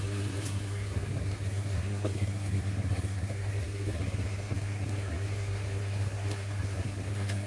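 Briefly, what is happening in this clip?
A steady low hum, like a motor running, with a few faint clicks over it.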